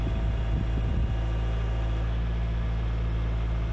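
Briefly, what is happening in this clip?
Kubota compact tractor's diesel engine running steadily while its front loader lifts a load.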